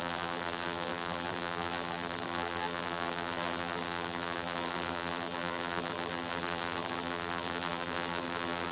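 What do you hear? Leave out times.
Loud, steady rush of a waterfall and stream, an even wash of water noise with no change.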